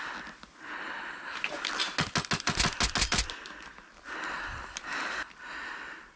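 Airsoft rifle firing a rapid full-auto burst of a little over a second, about two seconds in, with a few lighter shots just before it. Hard breathing comes and goes before and after the burst.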